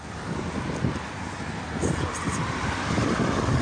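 Road traffic noise with wind rumbling on the microphone.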